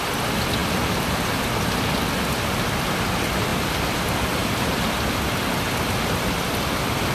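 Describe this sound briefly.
Steady rain falling on a grassy lawn and trees, an even hiss of drops.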